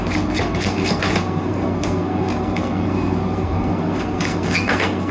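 A tarot deck being shuffled by hand: a run of quick card clicks in the first second and a half, then quieter, and another short flurry near the end, over a steady low hum.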